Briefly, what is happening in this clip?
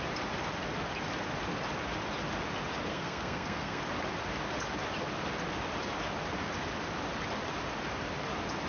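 Steady rain falling, an even hiss with occasional sharper single drops ticking through it.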